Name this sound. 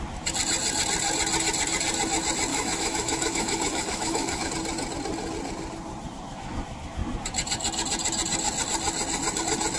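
wood lathe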